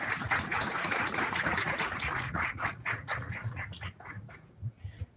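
Rustling, scraping handling noise close to the podium microphone: dense crackly rubbing and small clicks for about five seconds, then thinning out.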